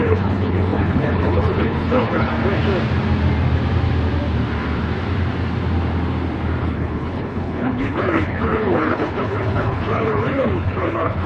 Jacksons Ln, Scarborough, UK - barry sheene classic 2009 ... parade laps ...
barry sheene classic 2009 ... parade laps ... one point stereo mic to minidisk ...